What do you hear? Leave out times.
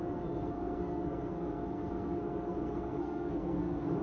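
Inside a moving MAZ-203T trolleybus: the electric traction drive whines steadily over a low rumble of road and body noise, with its tones gliding in pitch as speed changes.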